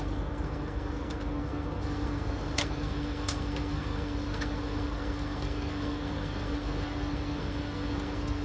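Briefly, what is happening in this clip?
Scattered light clicks and taps as hands and a screwdriver work on a microwave oven door's plastic frame, over a steady low hum.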